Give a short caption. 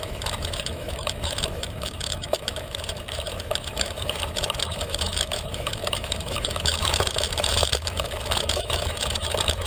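Felt carbon 29er mountain bike ridden hard along a dirt trail: tyres crunching over the ground and the bike rattling and clattering over bumps. The clatter comes in many short sharp knocks over a steady low rumble.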